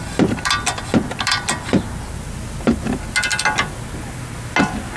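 Hand tools and a socket clinking and knocking against steel front-suspension parts: a scattering of sharp metallic clicks with brief ringing, with a quick run of clicks about three and a half seconds in.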